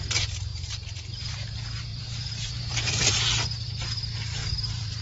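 Crickets chirping steadily in a fast even pulse over a steady low rumble, with a brief rustle about three seconds in.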